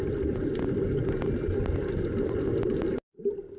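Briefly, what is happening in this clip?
Underwater ambience picked up by a camera below the surface: a steady, muffled water rumble with a low hum and scattered faint clicks.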